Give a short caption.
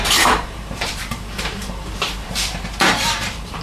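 Kitchenware being handled.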